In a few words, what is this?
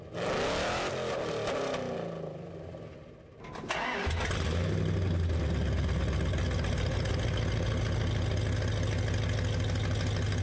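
truck exhaust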